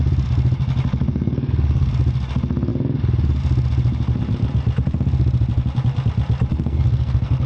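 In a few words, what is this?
motorcycle exhaust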